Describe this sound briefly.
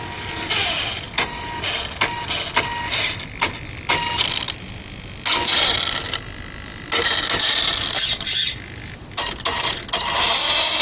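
RC drift car driven in short throttle bursts: its motor whines and its tyres scrub on the asphalt in quick stabs.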